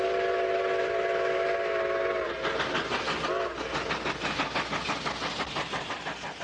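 Steam locomotive working hard, its exhaust beating in a fast, even chuff, with a chime steam whistle sounding one long chord and then a short toot about three and a half seconds in. The chuffing fades toward the end.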